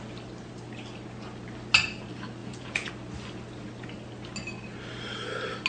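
Metal forks clinking and scraping against white ceramic bowls of noodles: a few sharp clinks, the loudest about one and a half seconds in, over a faint steady low hum.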